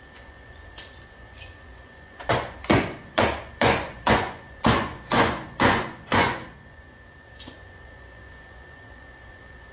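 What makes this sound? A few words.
metal knocking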